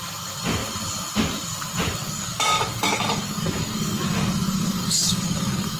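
A cooking spoon knocking against a pot of boiling chickpea curry several times as it is stirred, over a steady low hum.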